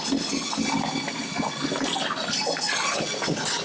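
Gym room noise with scattered light clicks and knocks from barbell weight plates and equipment, the loudest about three and a half seconds in.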